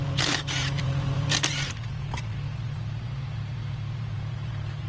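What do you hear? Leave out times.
A steady low motor hum.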